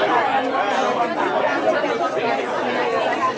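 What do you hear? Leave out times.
Crowd chatter: many people talking at once in overlapping conversations, at a steady level.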